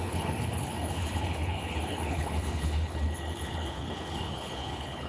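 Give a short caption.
Alstom Citadis tram running past and pulling away.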